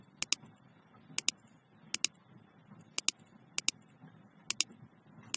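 Computer mouse clicking: about eight short, sharp clicks, most in quick pairs like a button press and release, coming irregularly less than a second apart. A faint low hum sits under them.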